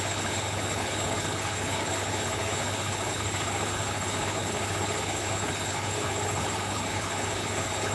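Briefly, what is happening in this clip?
Steady drone of household electrical appliances layered together: a low electrical hum with a high thin whine held over it. No change or break.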